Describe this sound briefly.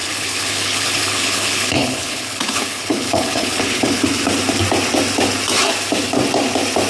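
Thick onion-tomato masala sizzling in a kadai, fried down until ready, while a spatula stirs and scrapes it against the pan.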